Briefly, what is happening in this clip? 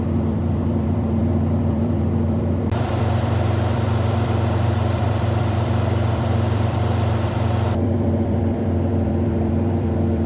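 Large Kohler diesel generator running steadily under a load bank load of several hundred kilowatts, a constant deep hum.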